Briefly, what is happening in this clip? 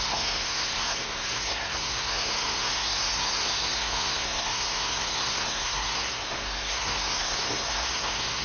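Steady hiss with a few faint clicks and ticks scattered through it.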